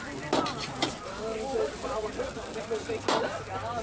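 A metal ladle clanking against a steel wok as rice noodles are stir-fried: three sharp strikes, about half a second in, about a second in, and just past three seconds, over a low frying sizzle.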